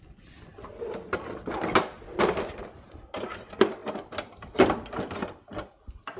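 Metal kitchen utensils clattering as a crowded kitchen drawer is rummaged through: an irregular string of clinks and knocks, most of them from about a second in.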